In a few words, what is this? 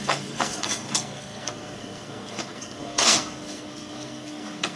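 laser printer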